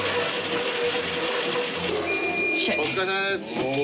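Stationary exercise bike's flywheel whirring loudly as a rider sprints hard, starting suddenly; a steady high whine joins a little over two seconds in.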